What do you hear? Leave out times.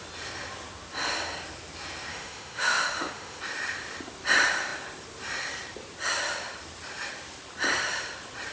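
A woman breathing hard under exertion.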